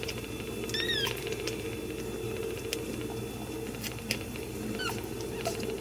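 Newborn Ragdoll kittens nursing, giving a few faint, high, squeaky mews. The clearest comes about a second in and smaller ones near the end, with a few soft clicks over a steady low hum.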